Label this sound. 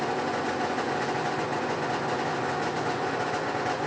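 snowmobile engine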